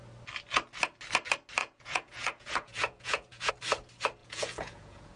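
Kitchen knife slicing red cabbage on a wooden cutting board: a quick, even run of cuts, about three to four a second, for about four seconds, then a couple more near the end.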